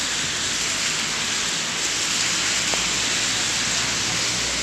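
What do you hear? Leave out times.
Steady rain falling on a wet street, a constant even hiss.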